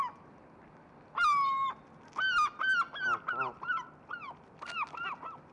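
Geese honking: a short call at the start, a long held honk about a second in, then a quick run of shorter honks.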